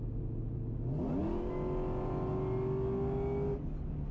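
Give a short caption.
Boosted Ford Mustang Mach 1 V8 heard from inside the cabin, cruising steadily.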